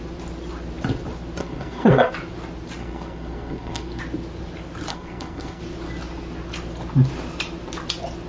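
Close-miked chewing and crunching of breaded fish sticks, with scattered wet mouth clicks and crackles. About one and a half seconds in comes a brief low vocal sound, the loudest moment, falling in pitch.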